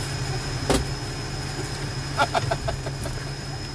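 Steady low drone of a military vehicle's running engine heard inside the crew compartment, with a faint steady high whine. A sharp knock about a second in and a quick run of clicks and knocks around two and a half seconds in come from a man in body armour climbing up into the gun turret.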